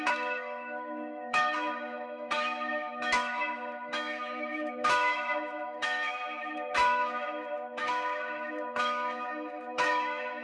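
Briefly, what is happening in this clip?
Two church bells rung by hand, heard close up inside the belfry.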